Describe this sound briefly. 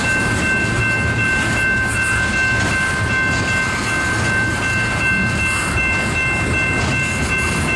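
Freight train of boxcars and tank cars rolling past at close range: a steady rumble and rattle of wheels on rail, with a steady high-pitched tone held throughout.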